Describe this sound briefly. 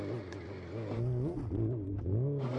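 Suzuki GSX-R1000 K2 superbike's inline-four engine revving hard as it climbs a rocky hill, the revs rising and falling over and over.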